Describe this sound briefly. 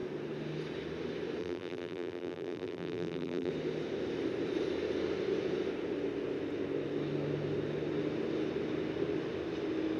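Road traffic including trucks passing on a city road.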